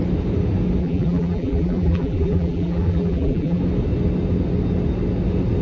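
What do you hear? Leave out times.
Steady in-flight noise inside an Airbus A320 cabin: engines and rushing air, with a steady low hum running through it.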